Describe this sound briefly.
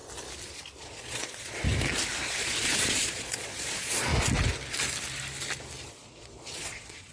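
Footsteps and rustling through a cornfield: dry leaves and twigs crunching underfoot and corn leaves brushing past, with irregular knocks and a few dull thumps.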